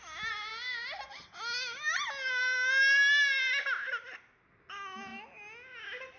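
Toddler crying and wailing in a tantrum, in several bursts, the longest and loudest a held wail about two to three and a half seconds in.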